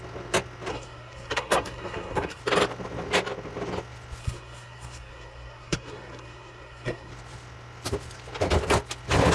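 Scattered clicks, taps and knocks of a hand tool and plastic and sheet-metal parts being handled around the front bulkhead of an opened Samsung dryer, over a steady low hum. The knocks come thicker near the end.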